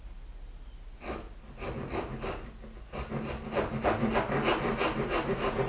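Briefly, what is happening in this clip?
Japanese pull saw cutting down a marked line in a small piece of wood.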